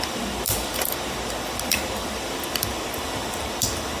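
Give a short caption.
Small objects being handled on a desk: scattered sharp clicks and taps, about a dozen.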